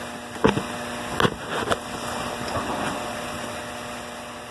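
Steady electrical mains hum from the powered air handler's controls, with two sharp clicks, about half a second and one and a half seconds in.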